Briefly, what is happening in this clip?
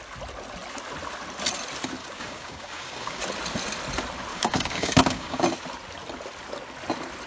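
Water rushing past the stern of a trimaran under way.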